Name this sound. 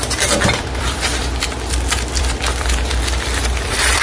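plastic wrap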